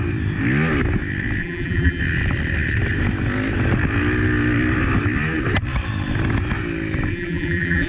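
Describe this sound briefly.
Honda CRF250F four-stroke single-cylinder dirt bike engine ridden hard, its pitch rising and falling again and again as the throttle opens and shuts through the gears.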